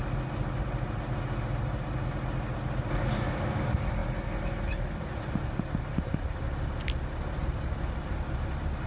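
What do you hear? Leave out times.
Heavy vehicle engine running steadily with a low drone.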